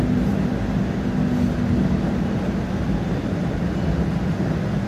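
TTC streetcar running along the track, heard from inside the car: a steady low rumble of the wheels on the rails with a steady motor hum, one tone of which fades out about two seconds in.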